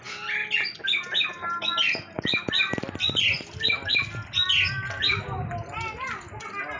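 A bird squawking in a rapid series of short, falling calls, about three a second, with a few sharp clicks around the middle.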